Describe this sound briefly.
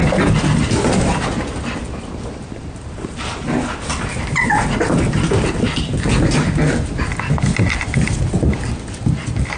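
Young puppies playing: short yips and whimpers among light scuffling and clicks on a tile floor.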